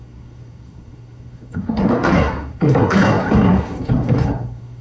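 Rummaging in an open refrigerator: a run of knocks and rattles as bottles and containers are moved on the shelves, starting about two seconds in after near quiet.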